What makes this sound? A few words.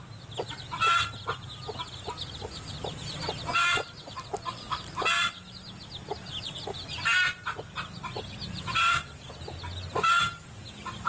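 chicken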